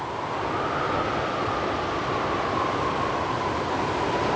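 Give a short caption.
Wind blowing steadily.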